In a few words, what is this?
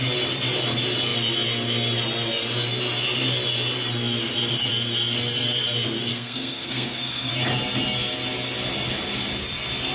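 angle grinder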